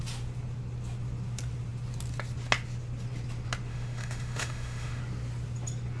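Soft handling sounds of 1983 Donruss baseball cards and a plastic card holder: scattered light clicks and rustles, the sharpest a little under halfway through, as a card is slid into the holder. A steady low electrical hum sits underneath.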